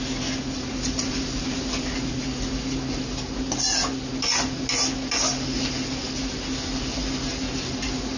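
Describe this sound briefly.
Steel spoon stirring and scraping a thick spice masala frying in a metal kadai, with a low sizzle.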